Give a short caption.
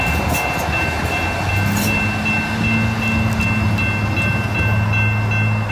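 Level-crossing warning bell sounding steadily as a Siemens S200 CTrain light-rail train runs through the crossing and away.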